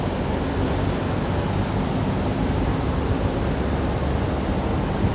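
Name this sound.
insect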